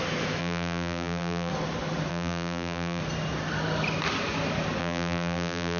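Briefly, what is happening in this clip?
Indoor sports hall ambience between badminton rallies.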